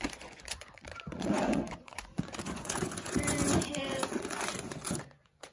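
Crinkling and rustling of plastic-wrapped cookie trays and foil packets being handled and lifted out of a tin, in irregular bursts with small clicks.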